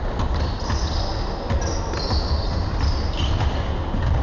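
Basketball game sounds on a wooden gym court: the ball bouncing with scattered sharp knocks, and sneakers squeaking on the floor in short high chirps.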